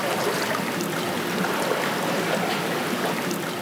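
Water rushing steadily along a water-ride channel, an even rushing noise that eases off slightly near the end.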